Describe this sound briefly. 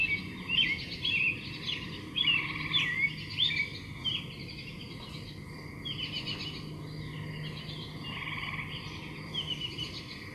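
Small birds chirping and singing: many quick, high, overlapping calls and short trills, with a low steady hum underneath.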